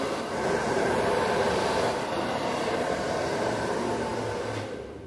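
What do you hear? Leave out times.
A small electric appliance switched on with two clicks.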